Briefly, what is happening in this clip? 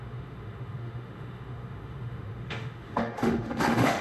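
Tomato sauce being poured from a small can into a pressure cooker's metal inner pot.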